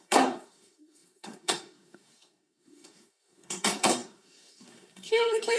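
A few short knocks and clatters of kitchenware as a plastic sieve of lentils is handled over a steel pot. Near the end a kitchen tap starts running, with a held hummed note over it.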